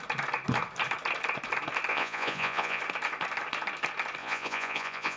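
Applause from a small audience: many hands clapping at once in a steady patter.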